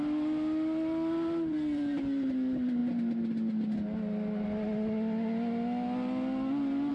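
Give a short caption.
Legend race car's Yamaha four-cylinder motorcycle engine, heard from inside the cockpit at racing speed.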